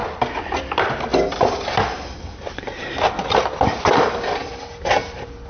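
Hard plastic air filter cover of a Briggs and Stratton Intek engine being pushed and worked into place by hand: a scatter of light clicks and knocks as its tabs and fingers seat in their slots, the loudest about one and a half seconds in and again around three and a half seconds in.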